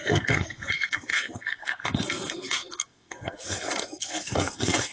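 Small irregular clicks, taps and rustles of scrapbooking supplies being handled on a tabletop, with a few short rasping patches in the second half.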